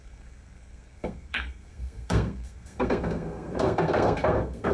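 A pool shot: the cue tip clicks against the cue ball, the balls click together, and there is a louder knock as the black ball drops into a pocket, followed by a run of clattering knocks for about two seconds.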